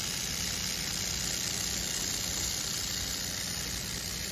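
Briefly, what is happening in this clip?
Hand-held laser welding machine welding a steel pipe elbow joint.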